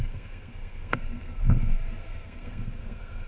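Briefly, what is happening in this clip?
2008 Kawasaki Ninja 250R's parallel-twin engine running at low speed, with wind buffeting the microphone.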